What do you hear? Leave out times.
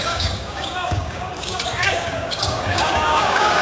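Live basketball game sound in a large arena: voices from the crowd and players echoing in the hall, with a basketball bouncing on the hardwood court.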